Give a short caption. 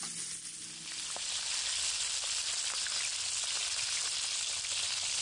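Round scad (galunggong) frying in hot oil in a wok, a steady sizzle.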